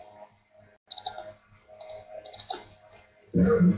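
Computer keyboard keys clicking faintly in short bursts as code is typed, with a louder, duller knock about three and a half seconds in.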